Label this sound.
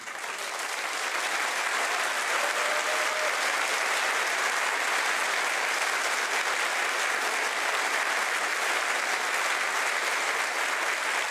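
audience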